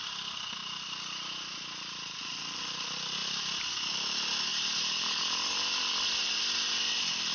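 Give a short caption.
Off-road vehicle engine running under way, its pitch rising and falling as the throttle comes on and off.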